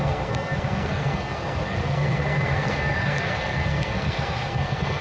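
Wizz Air Airbus A320's jet engines running at low taxiing thrust, heard at a distance as a steady low rumble with a faint high whine.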